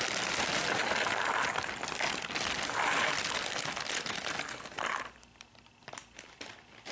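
Plastic bag crinkling as a 2000-piece cardboard jigsaw puzzle is poured out of it into the box, a dense rustling rattle of pieces sliding and falling. About four and a half seconds in this stops, giving way to scattered light clicks of loose pieces being stirred by hand.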